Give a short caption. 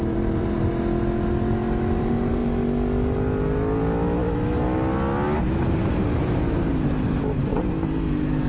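2018 Yamaha R1's crossplane inline-four engine running under way.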